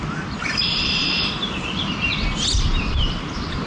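Songbirds calling over low outdoor background noise: a steady high trill in the first half, then several short chirps a little past the middle. There is a brief low rumble near the middle.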